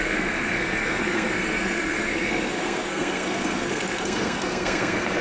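Roborock robot vacuum cleaner running, its suction fan and brushes giving a steady whirring hum as it cleans along the edge of a stepped wooden ramp. A few light knocks near the end as it meets the edge.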